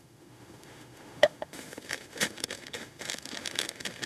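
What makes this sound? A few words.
stirring spoon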